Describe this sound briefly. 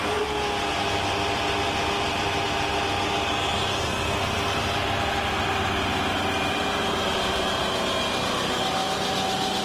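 Detroit Diesel 8V-71N two-stroke V8 diesel running steadily on a triplex pump skid.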